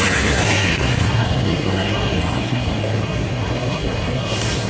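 Steady road traffic noise: a low rumble of vehicles running past on a city street.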